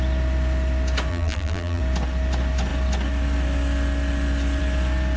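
Diesel engine of a compact excavator or similar machine running steadily under way, with a few sharp metallic knocks in the first half and a slight shift in its pitch about two and a half seconds in.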